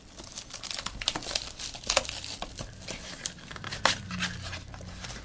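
Clear plastic shrink wrap crinkling and tearing as it is pulled off a cardboard trading-card box: a continuous irregular crackle with a few sharper snaps.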